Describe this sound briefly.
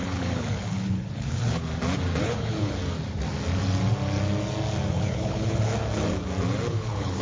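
Demolition derby cars' engines revving up and down again and again, several at once, with their pitches overlapping.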